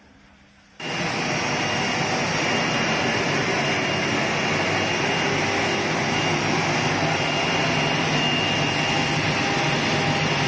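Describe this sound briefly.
ART-1325V vertical CNC router working an MDF sheet held on its vacuum table: a loud, steady machine noise with a high spindle whine.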